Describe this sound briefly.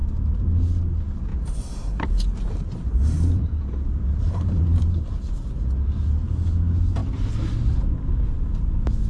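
An off-road SUV heard from inside the cab, driving slowly over a rutted dirt trail. Its engine and tyres make a steady low rumble, with scattered clicks and knocks as it rolls over the rough ground.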